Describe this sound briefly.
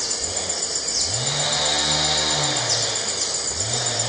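Tropical rainforest ambience: a steady high-pitched insect drone.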